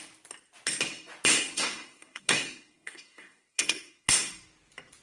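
Hammer striking a steel chisel held against a granite blank: about eight sharp blows at uneven intervals, each with a brief metallic ring. The chisel is cutting away stone at an off-center drilled center hole to correct it.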